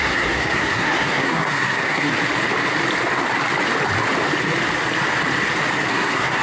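Steady rush of flowing water, like a stream or waterfall pouring continuously, with a few faint ticks.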